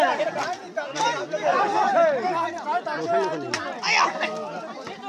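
Several people talking at once, overlapping chatter and calls, with a few short sharp clicks in between.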